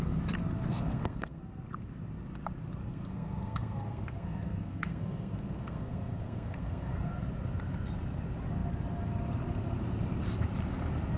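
Steady low engine rumble, with scattered light clinks of a metal fork against a ceramic bowl.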